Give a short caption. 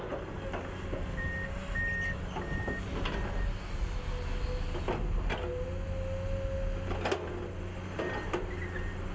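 Komatsu PC210 excavator's diesel engine running under load with a steady whine that rises and drops away several times, and scattered sharp knocks and clanks from the bucket working rock.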